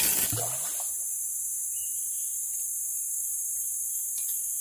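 Forest insects (crickets or cicadas) keep up a steady, high-pitched drone. A brief louder rustle-like noise comes in the first second.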